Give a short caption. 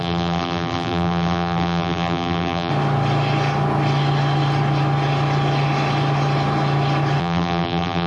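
Steady hum of a standing electric commuter train's onboard equipment, heard from inside the train.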